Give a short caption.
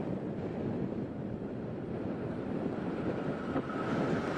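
JR Shikoku 8000 series electric express train approaching on the rails.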